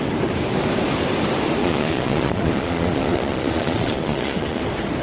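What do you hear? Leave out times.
Sea waves breaking and washing over the rocks at the foot of a jetty, a steady surf, with wind buffeting the microphone.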